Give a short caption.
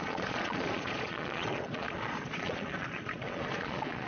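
Hands sloshing through a tub of muddy water and squeezing a soaked sand chunk so it crumbles, with wet splashing and gritty crunching throughout and a few louder splashes.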